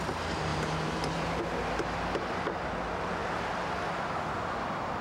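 Construction-site background noise: a steady rumble with a low engine hum during the first couple of seconds and a few faint knocks.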